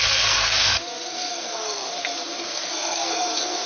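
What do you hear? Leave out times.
A saucepan of stew bubbling while a wooden spoon stirs it, with small clicks and scrapes.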